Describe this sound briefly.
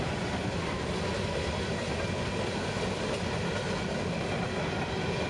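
Empty open-top rock hopper cars rolling past: a steady rumble and clatter of steel wheels on the rails.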